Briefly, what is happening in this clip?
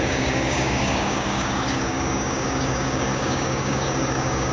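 Steady low hum of a running electric motor with an even hiss over it, and faint scattered clicks.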